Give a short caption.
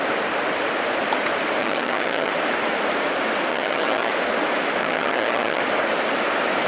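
Steady rush of river water flowing: the current of a winter river running past a gravel bank.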